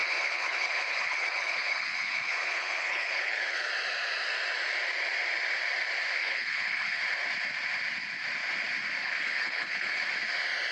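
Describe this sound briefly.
Boeing 737-800's CFM56 jet engines running at low power with a steady rush and whine.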